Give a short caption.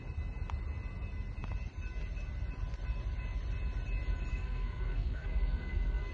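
Freight train approaching a grade crossing.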